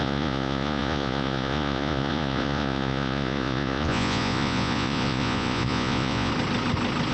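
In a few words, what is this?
truck engine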